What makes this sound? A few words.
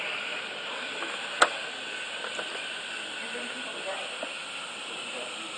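blower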